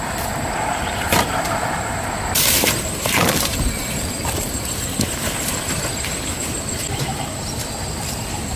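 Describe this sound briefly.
A steady high-pitched insect drone, with bursts of sharp clicks and knocks.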